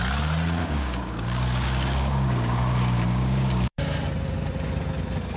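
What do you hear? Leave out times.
Engines of off-road UAZ and GAZ 4x4s revving up and down hard as they drive through mud and snow, the pitch rising and falling again and again. It is heard in three separate stretches.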